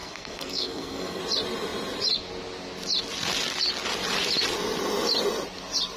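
High, short chirps repeating evenly, about one every three-quarters of a second, from a small animal, with a few faint rustles.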